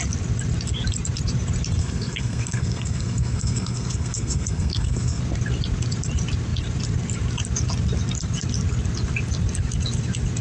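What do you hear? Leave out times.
Gray tabby cat eating salmon cuts in gravy from a glass saucer: faint, wet chewing and licking, many small irregular clicks.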